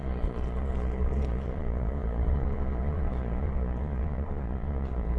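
Low, steady rumble of a distant GE ES40DC diesel-electric locomotive running, with a faint steady tone above it.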